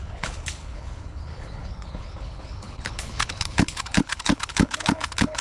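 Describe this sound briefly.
Airsoft guns firing: scattered sharp shots.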